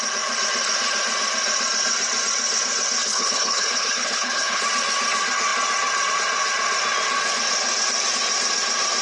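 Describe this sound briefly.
Class 315 electric multiple unit standing at the platform.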